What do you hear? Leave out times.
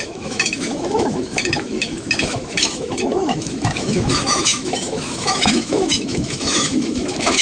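Dried beans clattering as they are scooped by hand and dropped into a small bowl, a dense, irregular patter of quick clicks.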